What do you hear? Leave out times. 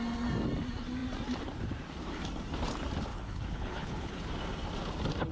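Mountain bike running fast down a rough dirt trail: wind buffeting the microphone, with tyre noise and a constant clatter of knocks and rattles from the bike over the rough ground.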